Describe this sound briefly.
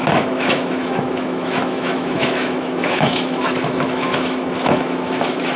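A hand squishing and kneading wet seitan dough (vital wheat gluten and broth) in a plastic mixing bowl, with a few light knocks and clicks scattered through, over a steady low hum.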